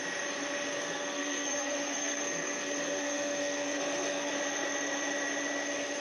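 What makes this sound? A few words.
jet engine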